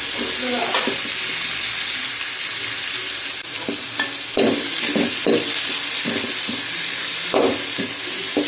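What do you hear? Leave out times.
Sliced onions sizzling in oil in a metal kadai, stirred with a perforated steel spatula that scrapes and knocks against the pan again and again.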